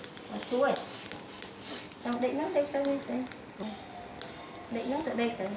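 People talking in the background, with scattered sharp crackles and pops from fish grilling over a charcoal fire.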